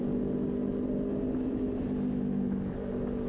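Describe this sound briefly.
Vespa GTS scooter's single-cylinder four-stroke engine running at a steady cruise, heard from the rider's seat with wind and road rumble on the microphone.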